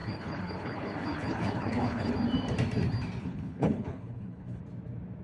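Tatra T3R.PLF tram standing still, with a steady low electrical hum and road traffic swelling past. A short, sharp sound that drops quickly in pitch comes about four seconds in, and things are quieter after it.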